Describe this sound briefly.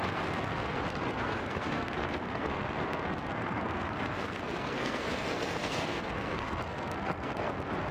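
Loud, steady rush of wind buffeting a microphone that is carried through the air in flight.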